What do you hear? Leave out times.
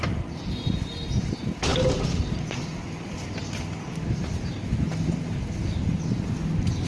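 Scattered clicks and knocks of an aluminium motorcycle clutch cover being handled and pressed onto the engine case.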